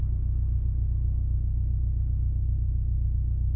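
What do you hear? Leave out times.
Subaru STI's turbocharged flat-four engine running through its exhaust at a steady engine speed: a low, even rumble with no revving.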